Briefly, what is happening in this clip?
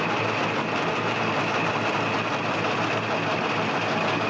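Two-colour napkin making machine running at a steady speed, with its web feeding, flexographic printing, embossing and folding units. The noise is loud, even and unbroken, with a steady high tone running through it.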